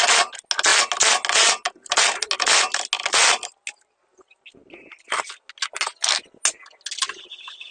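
Cordless impact wrench running lug nuts onto a car wheel in four bursts of about half a second to a second each, then several shorter bursts, tightening the wheel back on.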